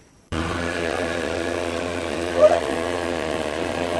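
An engine idling steadily, cutting in abruptly about half a second in.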